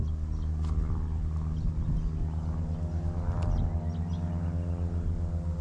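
Light propeller aircraft's piston engine droning steadily at an unchanging pitch, a low layered hum.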